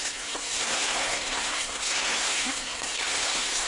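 Muddy water splashing and sloshing in surges around a net crowded with live snakehead fish thrashing in the shallows.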